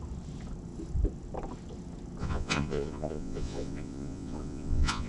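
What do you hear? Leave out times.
Water slapping against a bass boat's hull in irregular low thumps and knocks.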